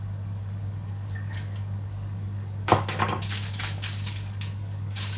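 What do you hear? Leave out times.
Scattered clinks and knocks of kitchen utensils and dishes being handled.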